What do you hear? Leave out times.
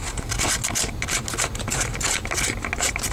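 Close handling noise: a quick, irregular run of scratchy clicks and rustles as the camera or phone is fumbled.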